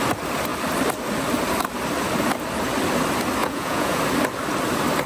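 Mountain stream rushing over rocks close by, a steady loud wash of water noise.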